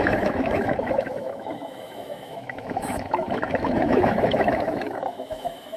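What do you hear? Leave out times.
Scuba diver breathing underwater through a regulator.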